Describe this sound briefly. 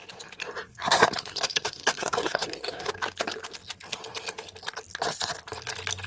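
Close-miked wet chewing and mouth sounds of a person eating tuna kimchi stew and pan-fried sausage and crab-stick pancakes, a rapid run of small smacks and squishes.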